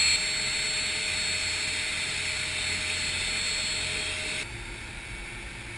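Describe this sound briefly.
Twin turboprop engines of a CC-115 Buffalo transport aircraft running with a steady rushing noise and a high whine.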